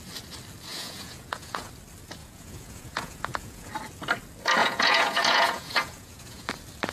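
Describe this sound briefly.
Donkey hooves stepping through dry fallen leaves and twigs: scattered crackles and clicks.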